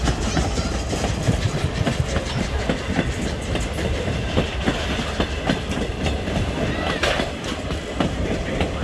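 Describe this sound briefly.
Passenger coaches and the tender of Norfolk & Western steam locomotive 611 rolling past close by: a steady low rumble with the wheels clicking rapidly over the rail joints.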